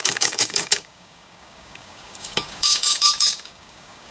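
A quick run of evenly spaced metallic clicks for about a second, then a pause, then a short cluster of sharp, ringing metal clinks past the middle as the rusty metal bracket and hand tools are handled on the workbench.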